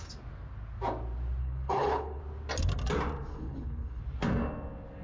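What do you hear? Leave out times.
Metal knocks and clicks from a Wood-Mizer band sawmill's blade-tensioning gear as the blade is re-tensioned.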